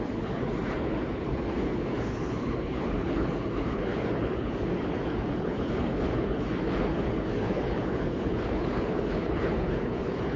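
Subway train rumbling along the tracks, a steady loud low rumble with rail clatter that grows slightly louder toward the end.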